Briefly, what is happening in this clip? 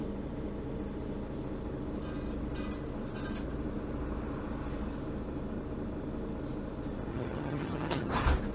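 Mercedes-Benz O530 Citaro city bus's diesel engine and drivetrain heard from inside the bus while it drives between stops, the engine note rising and falling.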